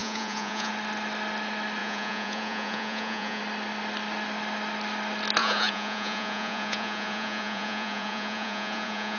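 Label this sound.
motor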